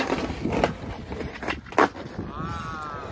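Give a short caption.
Skateboard wheels rolling on concrete pavement, broken again and again by sharp clacks of tricks: tail pops, the board hitting concrete, and landings.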